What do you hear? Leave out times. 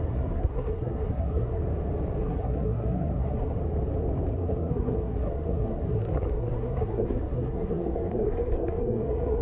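Steady wind rumble on the microphone of a camera moving along a bike path.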